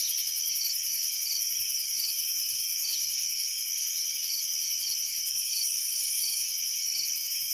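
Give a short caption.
Chorus of crickets: a steady, dense, high-pitched trill with a fast, even pulse.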